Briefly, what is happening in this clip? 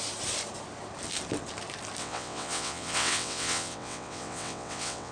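Soft rubbing and scraping strokes of hands and utensils working food in the kitchen.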